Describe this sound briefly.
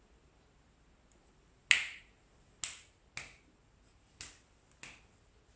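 A series of sharp clicks with short ring-outs: two faint ones.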